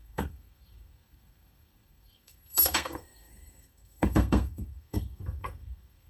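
Small metal brake parts being handled on a workbench as a Honda CB750 front brake master cylinder is stripped. A sharp metallic click about two and a half seconds in, then a run of knocks as the cylinder body, its piston and its spring are set down on the bench.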